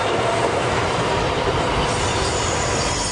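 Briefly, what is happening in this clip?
A long freight train of boxcars and container wagons rolling steadily past close by, its wheels running over the rails.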